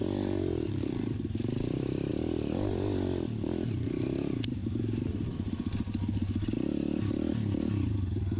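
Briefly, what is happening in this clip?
Dirt bike engine heard close up, revving up and down hard as the bike climbs and drops over dirt mounds, its pitch rising and falling many times.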